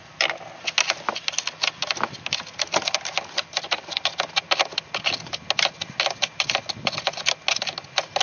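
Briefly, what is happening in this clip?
An open-end spanner working the rusty nuts and bolts of an old chain link fence machine.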